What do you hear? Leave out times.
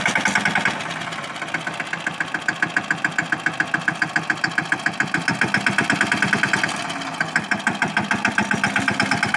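Mahindra Yuvraj tractor's single-cylinder diesel engine running under load as it pulls a cultivator and leveling roller through ploughed soil. Its fast, even exhaust beat rises and falls in loudness several times.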